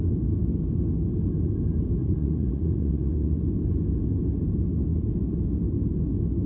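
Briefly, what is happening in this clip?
Jet airliner engines and the airframe rolling on the ground, heard from inside the passenger cabin as a steady low rumble that holds at the same level throughout.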